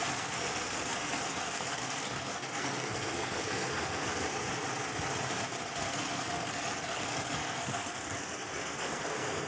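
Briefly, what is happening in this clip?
Cashew kernel colour sorter (Sortex machine) running: a loud, steady machine noise with a faint hum and high whine, drowning out the voice.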